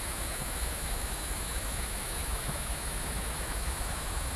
Tianmu, Shilin District - Hiking trails
walking in the Hiking trails, The sound of water, Cicadas, Frogs, Sony PCM D50 + Soundman OKM II
新北市 (New Taipei City), 中華民國, 23 June 2012